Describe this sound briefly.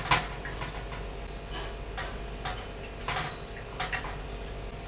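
A metal slotted turner and a silicone spatula clicking and scraping against a ceramic plate as crisp fried fish pieces are set down: a scattered series of light taps.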